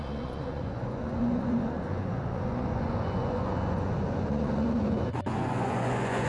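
Road traffic running, with a vehicle passing close and growing louder near the end.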